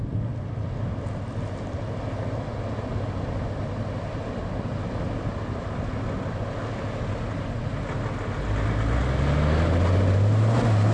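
Nissan Xterra SUV wading through a muddy water hole: a steady wash of churning water and engine. About eight and a half seconds in, the engine revs up, rising in pitch, with a loud surge of splashing water that peaks a couple of seconds later and then fades.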